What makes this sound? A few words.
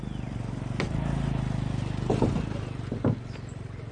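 footsteps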